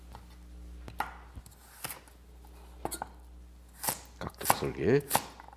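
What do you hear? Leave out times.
Cleaver chopping a carrot on an end-grain wooden cutting board while dicing it into cubes.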